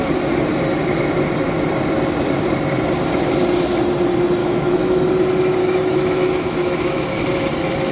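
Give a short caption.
Boeing 747-400 freighter's jet engines running on the ramp.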